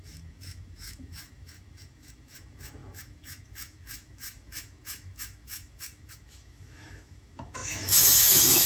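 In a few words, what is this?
safety razor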